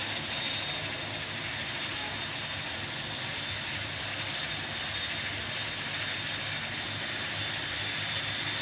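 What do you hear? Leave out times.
Twin-turboprop airliner's engines running steadily on the ground.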